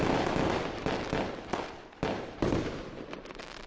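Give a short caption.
Fireworks going off.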